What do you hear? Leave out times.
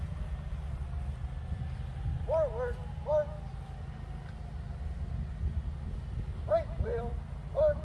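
Steady wind rumble on the microphone.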